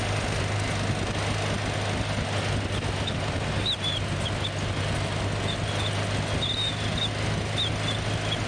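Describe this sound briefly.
BMW boxer flat-twin motorcycle engine at steady cruising revs, heard from the bike itself as a steady low drone over wind and road noise.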